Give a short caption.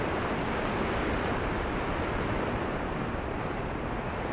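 Loud, steady wind rush buffeting the built-in microphone of a Runcam 6 action camera mounted on a flying RC model's wing.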